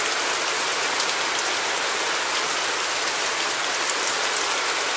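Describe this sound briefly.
Steady rain falling: an even hiss with faint scattered drop ticks, unchanging in level.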